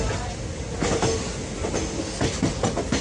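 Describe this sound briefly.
Passenger coach wheels clattering over rail joints as the express pulls out, heard from on board: a steady rumble with many irregular sharp clicks, and a faint steady tone underneath.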